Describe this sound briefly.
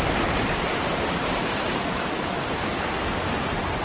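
Sea waves washing against a breakwall of concrete armour blocks, with wind rumbling on the microphone.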